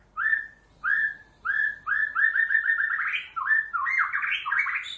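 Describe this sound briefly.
White-rumped shama (murai batu) singing prolifically: a long, varied run of quick whistled and chattering phrases.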